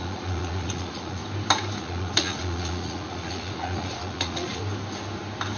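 A perforated steel spoon scraping and tapping against a steel plate as it presses and spreads a thick, crumbly chana dal barfi mixture, with a few sharp clinks. A steady low hum runs underneath.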